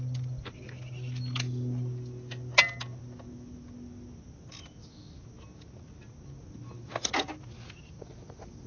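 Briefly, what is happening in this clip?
Scattered sharp metallic clinks and knocks from brake parts being handled at a car's front wheel hub.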